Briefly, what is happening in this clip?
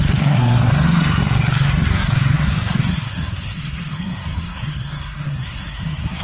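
A motor vehicle passing close by.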